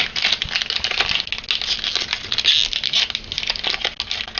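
Foil wrapper of a Pokémon TCG booster pack crinkling and crackling in the hands as it is worked at to tear it open, a faint, irregular run of crackles.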